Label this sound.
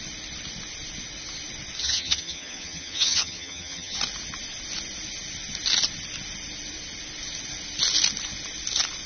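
knife cutting herbs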